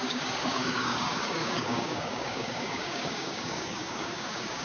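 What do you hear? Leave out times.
Steady rushing hiss of outdoor background noise.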